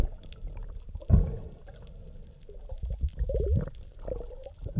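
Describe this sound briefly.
Muffled underwater sound picked up through a diving camera: bubbles gurgling and water moving in irregular bursts.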